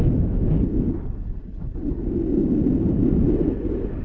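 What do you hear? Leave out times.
Wind buffeting the camera microphone in the airflow of a tandem paraglider in flight.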